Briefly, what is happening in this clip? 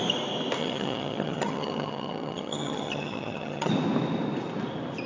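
Badminton doubles rally: rackets strike the shuttlecock in a string of sharp cracks, with short high squeaks of court shoes on the hall floor, echoing in a large sports hall.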